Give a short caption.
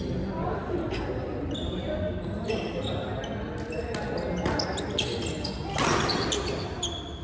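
Badminton doubles rally: rackets hitting the shuttlecock in quick, irregular strikes, with players' footfalls on the court, echoing in a large sports hall.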